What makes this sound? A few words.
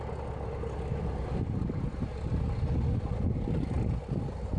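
diesel locomotive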